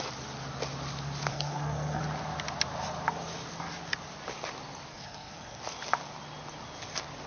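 Open-field ambience: a steady high-pitched insect drone, a low steady hum underneath, and scattered light clicks and rustles.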